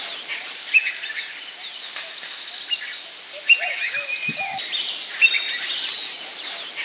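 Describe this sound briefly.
Nature ambience of assorted birds chirping and calling over a steady high hiss.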